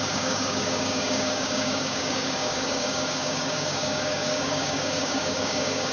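Roll WOODY parquet sanding machine running steadily on maple parquet: an even electric-motor hum under a steady hiss of sanding and dust extraction.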